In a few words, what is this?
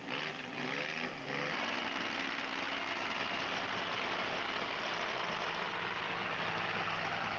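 engine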